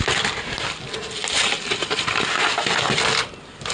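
Padded mailing envelopes and plastic packaging crinkling and crackling as parcels are cut open with scissors and handled, with a run of sharp crackles.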